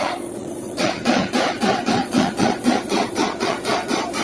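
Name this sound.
ratchet wrench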